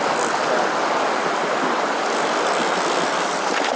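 Steady rush of river current flowing around an angler wading in a fast river, with a brief sharp sound near the end.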